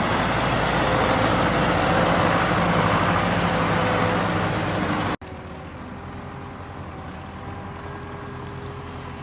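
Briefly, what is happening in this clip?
A tractor's engine runs steadily with the backhoe. After a cut a quieter stretch follows.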